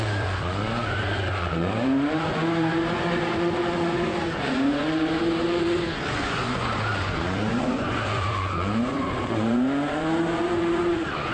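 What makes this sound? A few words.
drift car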